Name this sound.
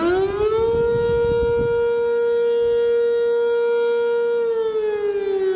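warning siren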